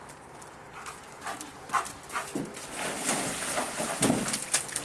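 Giant schnauzer splashing and stamping in a plastic kiddie pool of water. It starts with scattered knocks, and from about three seconds in there is a dense run of splashing with heavy paw strikes.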